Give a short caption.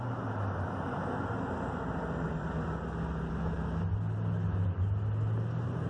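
A 1977 Peterbilt 359's diesel engine running on the road, heard from inside a car following it, over the car's road noise.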